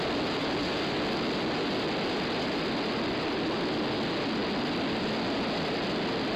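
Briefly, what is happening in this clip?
Loaded double-deck car-carrier wagons of a freight train rolling past close at speed: a loud, steady noise of wheels on the rails that holds level throughout.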